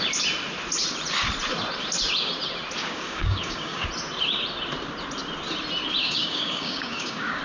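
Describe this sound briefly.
Songbirds singing, a mix of short high chirps and quick trilled phrases repeating throughout, over a faint steady hiss of the outdoors.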